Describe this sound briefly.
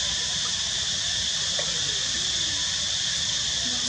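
Steady, high-pitched insect chorus.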